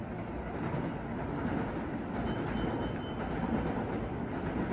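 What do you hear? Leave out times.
Trains running past on the tracks below.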